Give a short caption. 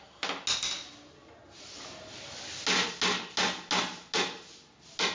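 Hammer tapping on a laminated wood panel of a box being assembled.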